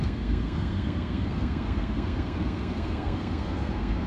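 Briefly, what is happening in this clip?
Kinkisharyo P3010 light rail vehicle running along the track, heard from inside the car: a steady low rumble of wheels and running gear, with a few sharp clicks.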